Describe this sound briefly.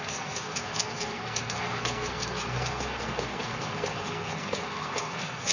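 Thick, cornstarch-thickened sauce simmering in a pot, with irregular small pops and crackles as bubbles burst at the surface.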